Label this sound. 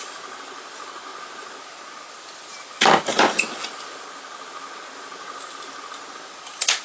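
wood cutting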